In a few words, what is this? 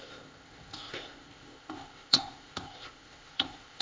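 stirring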